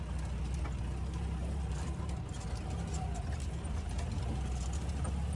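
Off-road jeep's engine running steadily under load as the jeep drives over a rough dirt track, heard from on board. Scattered light rattles and knocks come from the jolting.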